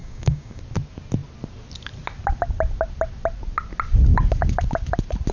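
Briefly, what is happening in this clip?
Mouth sounds right at a microphone.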